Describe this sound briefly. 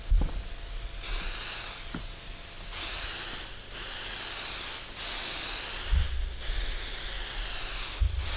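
Hopper-fed compressed-air spray gun spraying bedliner coating.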